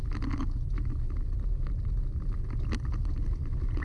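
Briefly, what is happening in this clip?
Chevy Colorado ZR2 pickup driving a gravel dirt track, heard from inside the cab: a loud, steady low rumble of road and drivetrain noise, with scattered sharp ticks and knocks of stones and cab rattles.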